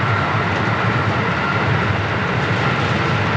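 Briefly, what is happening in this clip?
Electric commuter train running at speed, heard from inside the carriage: a steady rumble of wheels and running gear with a faint steady whine above it.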